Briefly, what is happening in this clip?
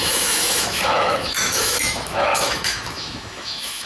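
People eating very spicy food: short hissing breaths through the mouth and sniffs, with a few soft mouth and eating noises between them.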